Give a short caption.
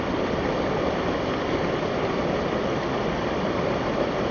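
Rocky mountain stream running over and between boulders, a steady rush of water with small cascades.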